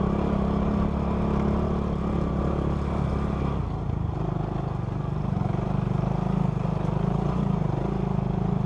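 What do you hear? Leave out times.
Motorcycle engine running steadily under load on an uphill off-road ride.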